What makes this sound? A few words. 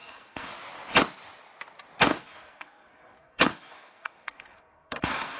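gunshot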